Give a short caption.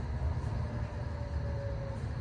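Interior ride noise of a Bombardier M8D-NF2 low-floor tram in motion.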